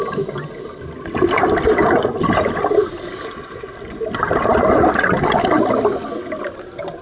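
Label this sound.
diver bubbles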